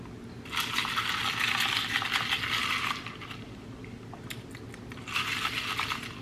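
Iced coffee sipped through a plastic straw from a plastic cup: two crackly slurping sips, the first about two and a half seconds long starting about half a second in, the second shorter, about five seconds in.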